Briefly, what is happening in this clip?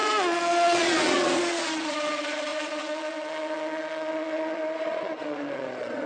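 Drag-racing engines: a naturally aspirated rotary-engined Toyota Starlet and a piston-engined rival revving at the starting line.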